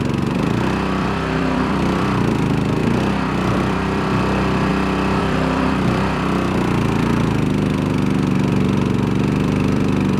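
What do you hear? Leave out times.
Mud Buddy mud motor's small gasoline engine running steadily, driving the canoe through shallow, weedy water, its pitch dipping and recovering slightly now and then.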